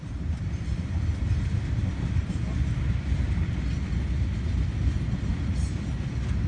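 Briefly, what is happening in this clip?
Freight train of log wagons rumbling past, with a few faint wheel clacks.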